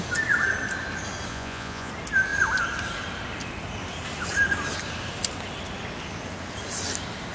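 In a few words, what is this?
bird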